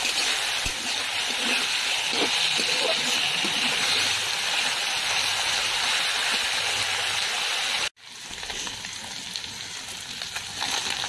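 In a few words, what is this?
frying fish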